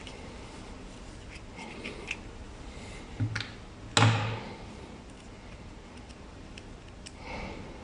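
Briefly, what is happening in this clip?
Small plastic clicks and scrapes as a screwdriver tip pries at a Toyota key fob's battery holder.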